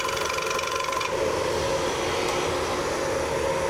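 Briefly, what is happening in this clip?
Wood lathe running with a bowl spinning.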